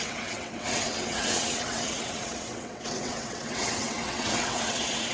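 Ridge gourd sabzi sizzling in a nonstick wok while a spatula stirs it. The hiss swells and eases every second or so as the vegetables are turned.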